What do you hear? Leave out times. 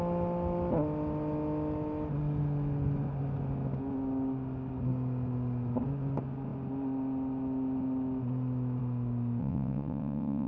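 2023 Yamaha MT-09's 890 cc three-cylinder engine through a LeoVince LV Race exhaust, pulling hard under acceleration with rising revs.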